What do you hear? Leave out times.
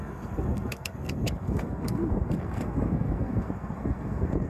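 Wind buffeting the microphone while moving along an open bridge path, with road traffic running alongside.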